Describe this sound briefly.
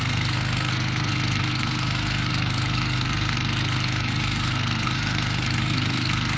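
A 4-gallon-per-minute pressure washer's engine running steadily at an even pitch, driving a sewer jetter hose.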